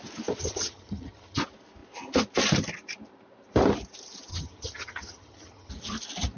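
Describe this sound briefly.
Cardboard box being opened and handled: scattered scrapes, rustles and knocks.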